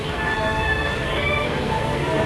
大福村, Hsiao Liouciou Island - In the temple square
In the temple square, Birds singing, Traffic Sound
Zoom H2n MS +XY
Liuqiu Township, Pingtung County, Taiwan, 1 November 2014